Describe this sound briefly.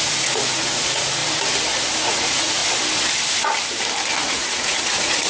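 Vegetables sizzling as they sauté in an aluminium wok, with a spatula scraping and clacking against the pan as they are stirred; a few sharper knocks stand out.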